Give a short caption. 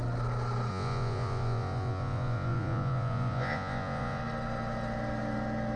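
Yamaha YZF-R3 racing motorcycle's parallel-twin engine running at high, nearly steady revs under full throttle.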